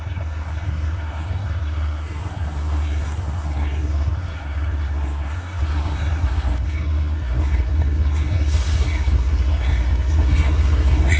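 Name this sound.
freight train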